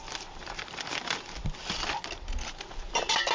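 Things being handled: rustling and crinkling with scattered clicks. There is a short ringing clink at the start and a quick run of clinks near the end.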